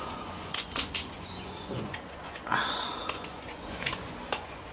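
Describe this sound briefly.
Kitchen scissors snipping through the shell of a cooked king crab leg, with scattered sharp clicks and cracks of the hard, spiny shell.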